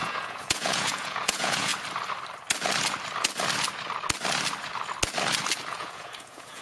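Series of gunshots from a long gun at steel targets, fired about a second apart, each trailing off in echo.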